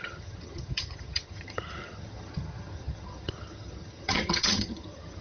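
Small hard plastic parts of a Transformers action figure clicking and knocking as they are handled and fitted together. The clicks are scattered and light, with a louder cluster of several clicks about four and a half seconds in.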